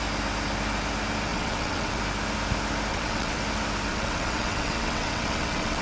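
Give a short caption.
Truck engine idling steadily.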